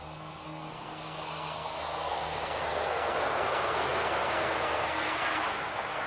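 Twin-engine jet airliner at takeoff thrust, rolling past and lifting off. The engine roar swells to a peak about halfway through, then fades.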